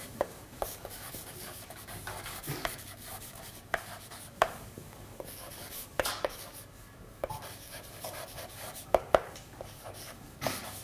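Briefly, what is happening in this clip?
Chalk writing on a blackboard: irregular sharp taps and short scratchy strokes as letters are written, faint over a low room hiss.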